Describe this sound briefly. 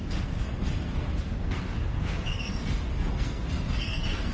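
Freight train of covered box wagons rolling past close by: a steady heavy rumble with wheels clattering over the rail joints in frequent sharp clicks.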